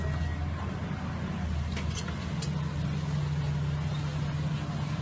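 Heavy diesel engine of a tracked hydraulic excavator running steadily under load, with its low hum shifting slightly about two and a half seconds in. A few faint knocks sound around two seconds in.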